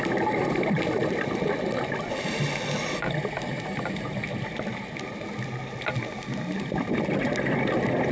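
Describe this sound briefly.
Muffled underwater sound through a GoPro dive housing.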